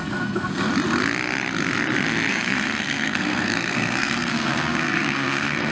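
A pack of motocross bikes racing together, many engines revving at once in a loud, wavering buzz that swells about half a second in.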